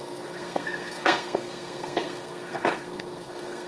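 Melted butter sizzling faintly in a hot frying pan as crepe batter is poured in. Three sharp pops come through it, the first just over a second in, then at intervals of roughly a second.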